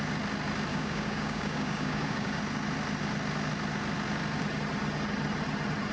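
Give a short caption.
JCB backhoe loader's diesel engine running and working its hydraulic boom to lift a framed wall on a strap.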